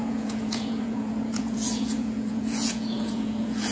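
A small square of origami paper rustling and crinkling as it is folded in half along the diagonal and the crease is pressed down, in several short crisp swishes, over a steady low hum.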